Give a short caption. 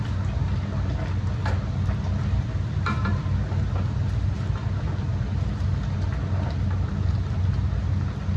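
Pot of water at a rolling boil with glass noodles being stirred by a wooden spoon, bubbling over a steady low hum.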